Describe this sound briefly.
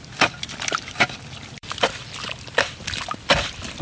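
A hoe chopping and scraping into wet mud and shallow muddy water, a series of irregular wet strikes and squelches.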